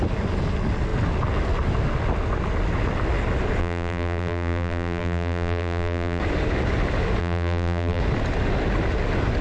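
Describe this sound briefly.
Mountain bike riding at speed: steady wind rumble on the helmet or handlebar camera's microphone mixed with tyres rolling over the road surface.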